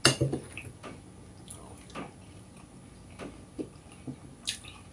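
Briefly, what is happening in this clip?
Spoon clicking against a bowl of crunchy cereal in sharp, irregular taps, with chewing crackles between them.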